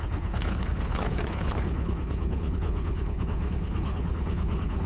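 Yanmar 2QM20 two-cylinder marine diesel running steadily with an even, fast rhythmic clatter, newly brought back to life after a starter, fuel-line and injector repair. A few short noises sound over it about a half to one and a half seconds in.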